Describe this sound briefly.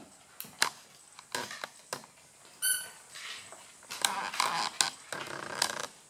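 Dogs' claws clicking and scrabbling on a hardwood floor as they play-wrestle: irregular sharp clicks throughout, with scuffling in between.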